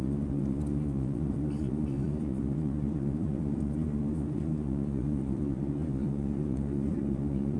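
Steady low roar inside the cabin of a Boeing 737 MAX 9 in flight: its CFM LEAP-1B engines and the rush of air over the fuselage, heard from a window seat.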